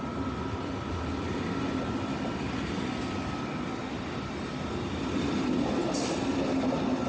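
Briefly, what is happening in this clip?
SNCF passenger coaches rolling slowly past as the train departs, a steady rumble with scattered clicks and knocks from the wheels and couplings.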